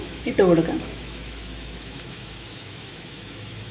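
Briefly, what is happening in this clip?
Masala gravy sizzling gently in a frying pan.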